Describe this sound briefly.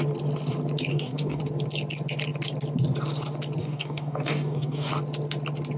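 Close-miked eating of chewy rice-cake tteokbokki in a creamy sauce: soft chewing and wet mouth sounds, with small clicks of wooden chopsticks and a wooden spoon against the pan. A steady low hum runs underneath.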